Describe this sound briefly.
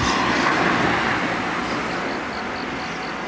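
Level-crossing warning bell dinging rapidly while a JR West 103-3500 series electric train runs over the crossing.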